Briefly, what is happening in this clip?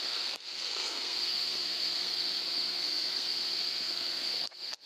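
Steady, high-pitched chorus of late-summer insects (crickets or katydids) in the woods.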